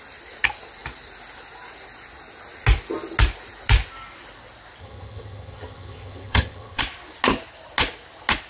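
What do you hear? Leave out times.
A hammer knocking on a wooden pole while a crossbar is fixed to an upright post of a pole frame. A few scattered blows come first.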